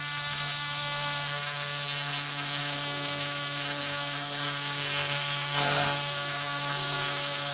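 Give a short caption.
Model T-28 airplane's motor and propeller running steadily in flight, a pitched hum with a whine above it.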